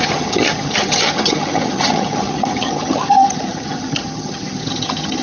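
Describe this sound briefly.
A macaque chewing food.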